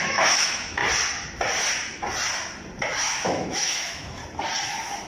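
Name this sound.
cloth rubbing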